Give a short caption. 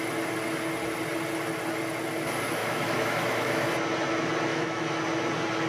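Metal lathe running while a boring bar cuts the bore of a nut blank: a steady mechanical whine with constant tones.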